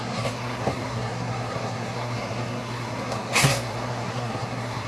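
A man drinks from a plastic water bottle against a steady low electrical hum. There is a faint click about half a second in, and a short, sharper noise about three seconds in while the bottle is tipped up.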